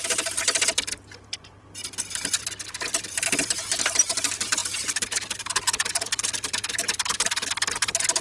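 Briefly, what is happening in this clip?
Sauce being stirred fast in a stainless steel saucepan, the utensil rapidly ticking against the pan's sides and bottom.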